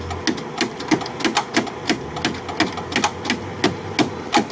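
Steady metal-on-metal tapping, about three sharp knocks a second, of a small steel sapper shovel striking the UAZ's starter to free it when it won't crank.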